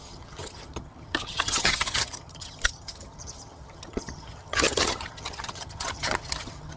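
Dry rustling and crackling of bush branches and litter being handled with a litter-picker grabber, with scattered small clicks and two louder scrunching bursts about one and a half and four and a half seconds in.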